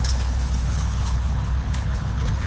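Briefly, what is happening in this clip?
A steady low mechanical hum, like a motor running nearby, with scattered crunching footsteps on gravel.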